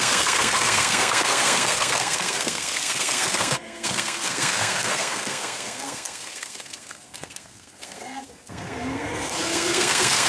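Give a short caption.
Wet, freshly landed fish sliding out of a tipped stainless-steel tote and spilling into plastic tubs.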